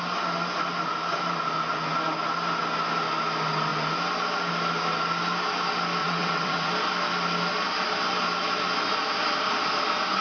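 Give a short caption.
Instant Ace countertop blender running on medium speed, blending a banana smoothie.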